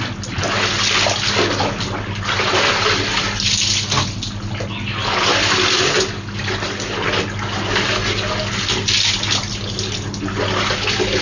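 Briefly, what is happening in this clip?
Clothes being worked by hand in a plastic bucket of water.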